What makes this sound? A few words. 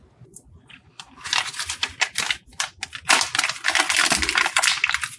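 plastic bag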